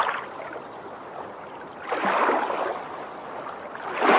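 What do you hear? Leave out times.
Water sloshing and washing in several swells.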